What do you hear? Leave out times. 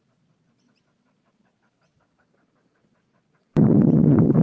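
Mostly near silence with faint, quick, rhythmic panting of a kelpie sheepdog.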